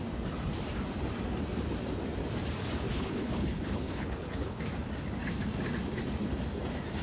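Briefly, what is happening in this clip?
Freight cars of a Norfolk Southern mixed freight train rolling past close by: a steady rumble and clatter of wheels over the rails, with a few brief high wheel squeals.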